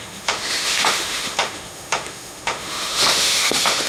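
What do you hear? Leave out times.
Raw bitter gourd being broken apart by hand, the seeds and pith pried out with the fingers.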